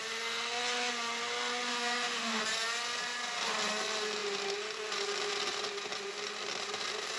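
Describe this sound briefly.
Countertop electric blender running, its motor blending ice cubes and fruit into a smoothie.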